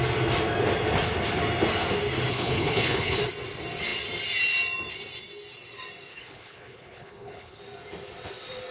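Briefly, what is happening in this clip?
Freight train of Koki container flatcars rolling past at close range, wheels clattering over rail joints with a high wheel squeal at times.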